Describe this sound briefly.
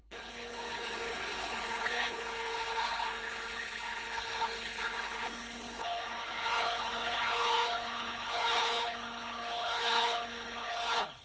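Hand-held immersion blender running in a plastic jug, puréeing cooked vegetables and broth into a thick paste.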